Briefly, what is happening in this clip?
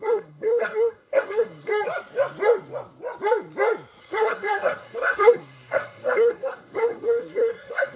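Hunting dog baying at a wild boar.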